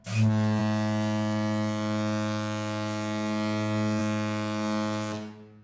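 The Artania cruise ship's classic ship horn sounding one long, deep, steady blast of about five seconds, starting abruptly just after the start and cutting off near the end, with a faint echo trailing after it.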